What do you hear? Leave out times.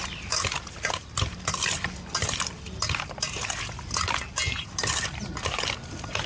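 Small raw fish being mixed by hand in a stainless steel bowl.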